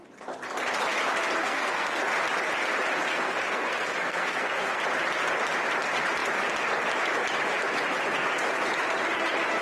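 A large crowd applauding. The clapping starts about half a second in and holds steady and loud.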